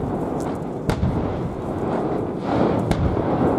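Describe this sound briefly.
Fireworks display: aerial shells bursting with many sharp bangs at irregular intervals, over a steady rushing background.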